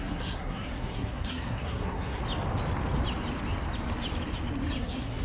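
Small birds chirping in the trees: many short, falling chirps, several a second, over a steady low background rumble.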